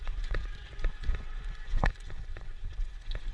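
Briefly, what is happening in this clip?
Mountain bike riding fast down a loam dirt trail: a steady rumble of wind and tyre noise on the body-mounted microphone, with the bike rattling and sharp knocks as it hits bumps and roots.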